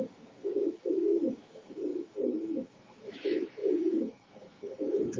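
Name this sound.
pigeon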